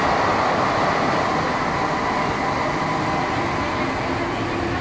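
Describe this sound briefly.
Alstom NS-16 rubber-tyred metro train running, heard from inside the car: a steady rolling rumble with a faint whine, easing slightly as the train nears the terminus station.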